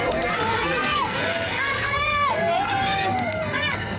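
Many children's voices shouting and cheering over one another, high-pitched and unbroken, with some long held shouts, as a team strains on a tug-of-war rope.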